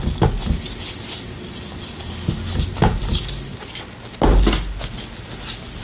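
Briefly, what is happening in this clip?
Gloved hands setting chocolate pieces and marshmallows onto slices of bread on a wooden cutting board: scattered soft taps and handling noises.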